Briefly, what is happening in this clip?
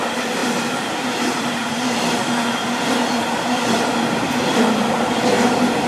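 An Avanti West Coast Class 390 Pendolino electric train passing close at speed.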